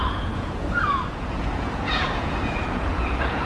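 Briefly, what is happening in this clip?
Birds calling.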